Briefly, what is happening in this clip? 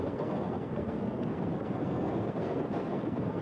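Wind buffeting a camcorder's microphone, a steady rushing noise.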